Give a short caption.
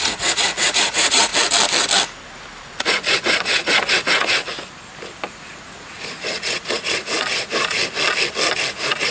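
Hand saw cutting through green bamboo poles with quick back-and-forth strokes, in several bouts broken by short pauses.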